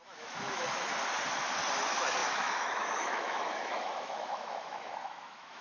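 Road traffic noise: a steady rushing hiss of a vehicle going by on the street, fading near the end.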